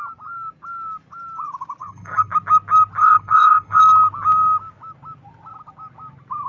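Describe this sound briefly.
Zebra dove (perkutut) cooing: rapid, rippling phrases repeated one after another with short pauses.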